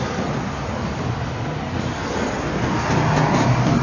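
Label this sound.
vehicle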